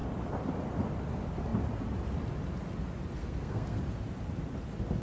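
Low rumbling noise that slowly fades.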